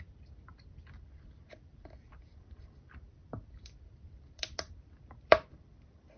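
Thin clear plastic blister tray crackling and clicking under the fingers as a gummy is worked out of its moulded cell. Faint small ticks at first, then two sharp crackles just before four and a half seconds in and a louder one near five and a half seconds in, as the gummy comes free.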